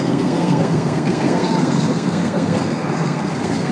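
A children's car ride running, its small jeeps circling the track with a steady rumble, under the faint chatter and calls of a crowd.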